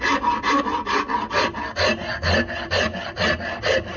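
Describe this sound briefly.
Steel hand file rasping along a curly redwood axe handle in quick, steady back-and-forth strokes, shaping the handle's curves.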